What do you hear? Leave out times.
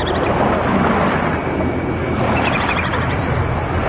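Steady shoreline wind and water noise.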